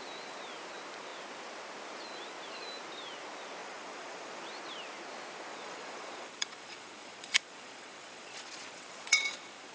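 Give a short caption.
Steady rush of a flowing stream, with a few faint chirps early on. Sharp clicks and knocks of camp gear being handled come and go.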